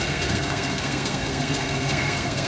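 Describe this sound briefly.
Front-loading washing machines running a wash, the Miele DeLuxe W432's drum turning with suds in it: a steady motor hum over a noisy wash.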